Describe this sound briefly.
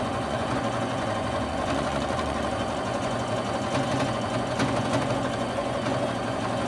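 Juki HZL-F600 domestic sewing machine running steadily, stitching during free-motion quilting as the quilt is moved by hand under the needle.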